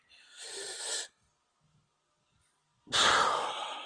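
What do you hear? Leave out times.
A man's heavy, forceful exhalations while straining through dumbbell reps: three separate breaths.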